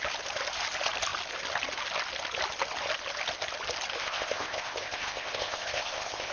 Sound effects > Natural elements and explosions
250710 20h25 Esperaza Place de la laïcité - NW edge -Close-up of Top of eastern tower fountain - MKE600
Subject : Recording the fountain from Place de la laicité in Esperaza. Here focusing on the top of the Eastern tower. Sennheiser MKE600 with stock windcover P48, no filter. Weather : Processing : Trimmed in Audacity.
field-recording, Aude, Sennheiser, MKE600, output, Juillet